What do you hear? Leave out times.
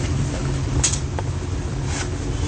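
Steady low hum of a running electric fan motor, with short rustles and clicks of a padded slimming belt being handled and fastened around the waist.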